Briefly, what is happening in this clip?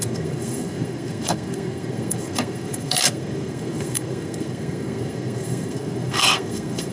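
Sharp clicks and light taps of small wooden pieces and a hand tool being handled and set down on a wooden workbench, over a steady low hum.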